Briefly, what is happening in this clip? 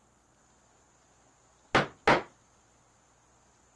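Round wooden mallet striking a carving gouge, driving it into Alaskan yellow cedar to set in a carved outline.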